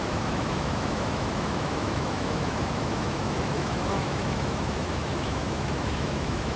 lake rängen near stafsäter, summer day.
stafsäter recordings.
recorded july, 2008.
Sturefors, Sweden